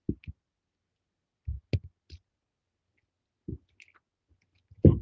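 A few scattered short clicks and soft knocks, the loudest a low thump near the end, with silence between.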